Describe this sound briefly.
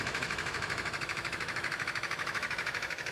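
Several vintage farm tractor engines running as a column of old tractors drives past one after another, their engine noise overlapping in a steady mix.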